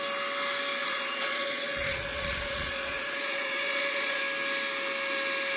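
Small cordless handheld vacuum cleaner running with a steady whine, its brush nozzle working over hard plastic. A brief low rumble comes about two seconds in.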